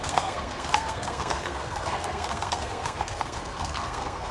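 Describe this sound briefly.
Many horses walking on a paved street, their hooves clip-clopping in a dense, uneven patter of clicks, with a crowd chattering throughout.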